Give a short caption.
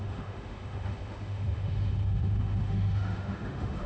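Wind buffeting the microphone in a blizzard.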